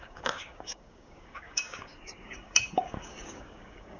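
A baby being spoon-fed puree: wet mouth and lip smacks with a few sharp clicks, the loudest near the end.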